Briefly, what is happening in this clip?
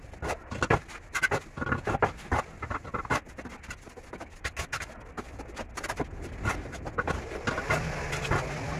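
Steel mason's trowel scraping mortar and knocking hollow clay bricks down into their mortar bed as a brick wall is laid: a run of irregular sharp taps and scrapes.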